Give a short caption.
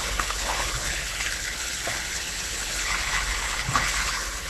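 Chicken pieces sizzling in fried yellow spice paste in a nonstick pot as they are stirred and turned with a spatula, with a few knocks of the spatula against the pot.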